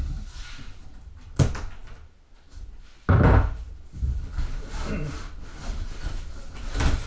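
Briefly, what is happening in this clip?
Cardboard box being opened by hand: flaps pulled open and folded back, with rustling cardboard and knocks.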